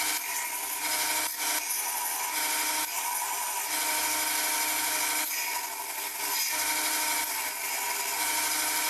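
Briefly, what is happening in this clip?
A couple of knocks.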